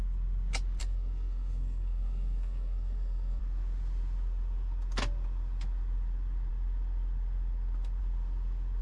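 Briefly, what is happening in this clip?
BMW X5 being driven: a steady low rumble of engine and road noise, with a few sharp clicks.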